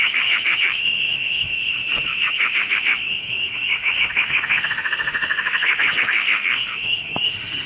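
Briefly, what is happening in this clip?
Tree frogs calling: several long trains of rapid pulsed calls.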